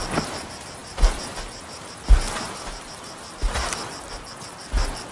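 Insects chirping in a steady, rapid pulse, with a heavy crunching footfall about every second as an African elephant walks through dry grass and brush.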